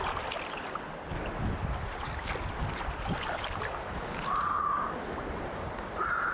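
Lake water lapping and sloshing around a person wading in, with wind buffeting the microphone. Two short high tones sound about four and a half and six and a half seconds in.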